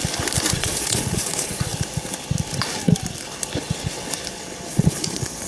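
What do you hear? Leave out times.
Footsteps tramping through tall dry grass and weeds, with rustling stems.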